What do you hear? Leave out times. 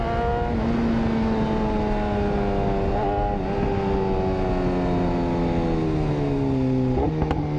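BMW S1000RR inline-four with an SC Project exhaust, heard from the rider's seat.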